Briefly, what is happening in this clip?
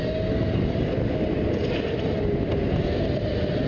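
Indoor electric go-kart driven at speed, heard from the kart itself: a steady motor whine over heavy rumble.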